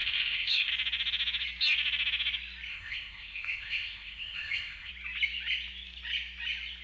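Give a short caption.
A dense chorus of frogs calling.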